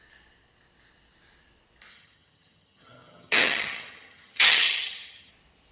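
Two sharp metal clanks about a second apart, each ringing out briefly, as steel parts or tools are handled on a steel bench.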